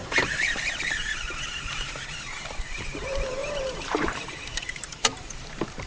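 Baitcasting reel cranked steadily as a lure is retrieved, a wavering whirr with scattered clicks, over water lapping at a boat hull and wind on the microphone. A low steady hum cuts off right at the start.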